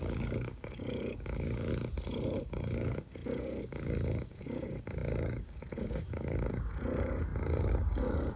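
Domestic tabby cat purring softly while being stroked, the purr coming in even pulses about twice a second.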